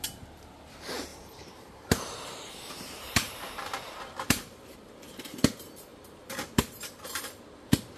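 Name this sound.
kitchenware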